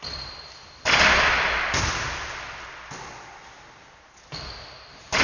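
Basketballs bouncing and striking in a large, echoing gym: a handful of sharp thuds, the loudest about half a second in and again near the end, each ringing out in a long hall echo.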